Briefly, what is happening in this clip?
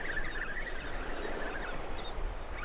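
Daiwa spinning reel being cranked to retrieve a hooked fish under load.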